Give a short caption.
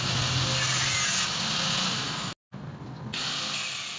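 A handheld power tool running in long stretches while working on a motorcycle frame, with its pitch repeatedly dipping and recovering as it bears down.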